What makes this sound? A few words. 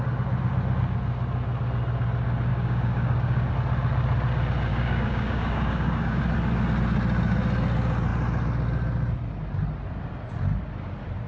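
truck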